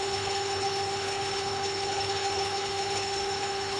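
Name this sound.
CNC spindle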